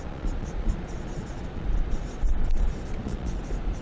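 Marker pen writing on a whiteboard: a run of short, faint strokes as letters are written out, with a dull low bump about halfway through.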